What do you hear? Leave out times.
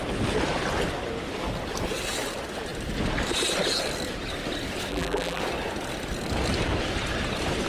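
Wind buffeting the microphone over a steady rush of water. The low-end rumble holds at an even level throughout.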